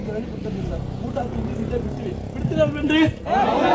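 A motor vehicle passing on the road, with a low running rumble that swells loudest near the end, under people's voices.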